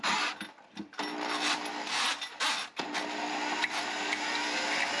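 Small electric motor running with a rattle. It cuts out about a second in, restarts, dips briefly near three seconds, then runs steadily.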